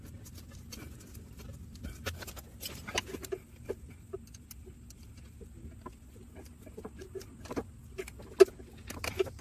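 Small scattered clicks, taps and rustles of hands working on the fuel line at a mechanical fuel pump, with one sharp click a little over eight seconds in.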